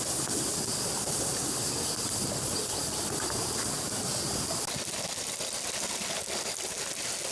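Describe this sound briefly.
Open wood fire burning under bamboo cooking tubes.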